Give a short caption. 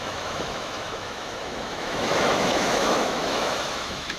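Small waves breaking on a sandy beach.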